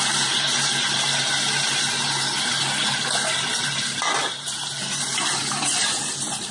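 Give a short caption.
A spatula stirring and scraping in a metal kadai of thick masala gravy as whole boiled eggs are added and turned.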